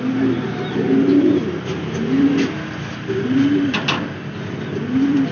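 Racing pigeons cooing in their loft: low, rolling coos that repeat about once a second. A rooster starts crowing right at the end.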